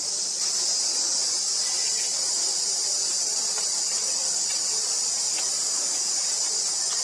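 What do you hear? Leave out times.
Steady, high-pitched chorus of insects.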